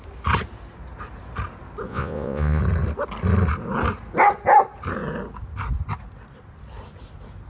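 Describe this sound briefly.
Golden retrievers barking in play: a string of short, sharp barks, some in quick pairs, with low growling in between.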